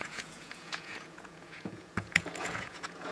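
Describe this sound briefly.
Monitor lizard moving over loose soil substrate.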